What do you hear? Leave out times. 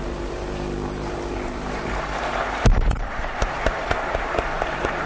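Steady electrical hum from the hall's sound system throughout.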